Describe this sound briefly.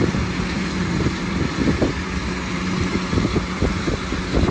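An engine running steadily at an even pitch, with wind gusting and buffeting the microphone.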